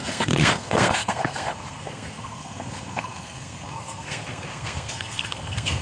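Footsteps and rustling through leafy undergrowth, loudest in two sharp brushes about half a second in, then a faint background hush.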